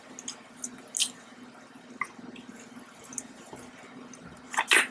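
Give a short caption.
Close-miked chewing and wet mouth sounds from someone eating a chocolate-coated pie and small biscuits, with scattered sharp clicks and crunches at irregular intervals. A steady low hum runs underneath.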